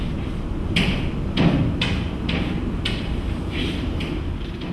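Chalk writing on a blackboard: a series of short, scratchy taps and strokes about half a second apart.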